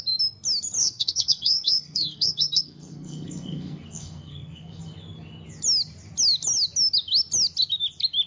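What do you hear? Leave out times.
White-eye (pleci) twittering: rapid high-pitched chirps in three long bouts.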